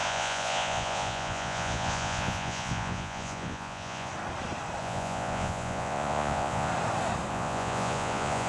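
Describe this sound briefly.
Jet engines of a Thomson Boeing 737 at low power as it moves along close by: a steady rushing whine that slowly swells and eases.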